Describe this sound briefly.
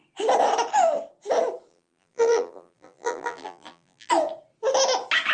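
A baby laughing in repeated high-pitched fits of short bursts, with brief pauses between them.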